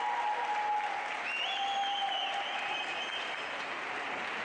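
Audience applauding steadily, with a few held high tones sounding over the clapping.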